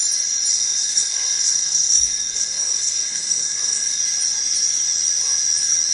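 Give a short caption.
Tropical rainforest insect chorus.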